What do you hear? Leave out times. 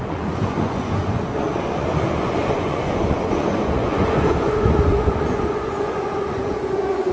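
An 81-718/719 metro train running with steady rumbling wheel noise.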